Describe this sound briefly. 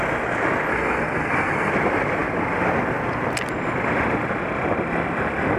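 Wind rushing over a helmet-mounted camera microphone while riding a Honda CBF125 motorcycle, its single-cylinder engine running underneath.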